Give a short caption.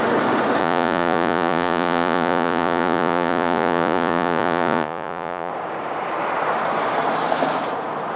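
A fire engine's diesel engine runs loudly and steadily.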